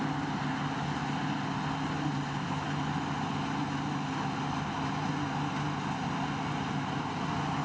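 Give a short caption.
New Holland CX8.70 combine harvester running steadily while cutting and threshing winter barley: a constant engine drone with two steady low hums under a broad rushing noise.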